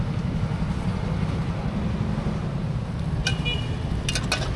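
Outdoor market ambience: a steady low rumble of motorbike traffic and bustle. A short metallic clink sounds a little before three and a half seconds in, followed by a few sharp clicks.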